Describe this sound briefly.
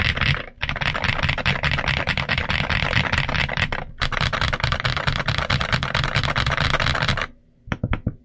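Typing on a stock Redragon Ucal K673 Max gasket-mounted mechanical keyboard.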